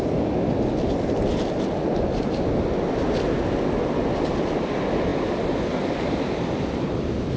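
Ocean surf washing up a sandy beach, with wind buffeting the microphone: a steady low rush.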